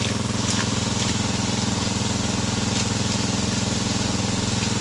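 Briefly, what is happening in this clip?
Small engine running steadily at a constant speed, an even low hum that does not change.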